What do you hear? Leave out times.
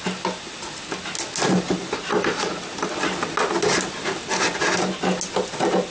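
Scissors snipping and cutting through the sealed end of a cardboard box, with irregular sharp clicks, scrapes and cardboard rustling as the box is handled.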